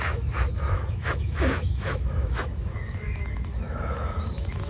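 Honeybees buzzing on and around a brood frame held close, over a low steady rumble, with a few short rustles and clicks of handling in the first couple of seconds.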